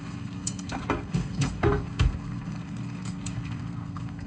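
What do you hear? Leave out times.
Kitchen handling sounds.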